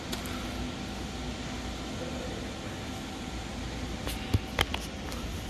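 Steady low hum and background noise of a large store warehouse, with two sharp knocks close together a little under four and a half seconds in.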